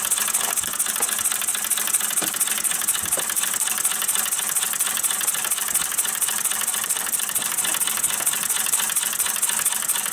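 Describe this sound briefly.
Gas-fired Mamod SP7 twin-cylinder sleeve-valve model steam engine running steadily with a rapid, even beat of exhaust and moving parts.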